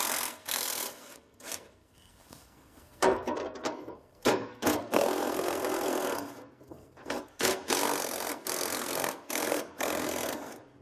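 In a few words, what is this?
power tool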